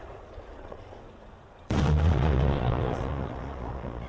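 A 6-inch aerial firework shell bursting: one sharp bang about two seconds in, followed by a rolling echo that fades away over the next two seconds.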